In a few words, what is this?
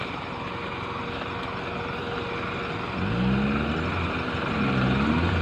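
car engine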